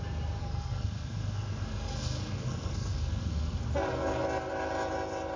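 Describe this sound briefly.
Norfolk Southern GE ES44AC diesel locomotive rumbling as it pulls a loaded ballast train out of a tunnel.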